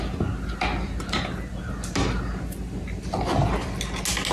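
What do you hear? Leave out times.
A silicone scraper scraping and tapping against the sides of a glass mixing bowl of cream cheese mixture, in short faint strokes.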